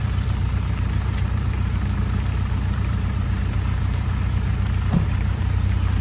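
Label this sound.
truck engine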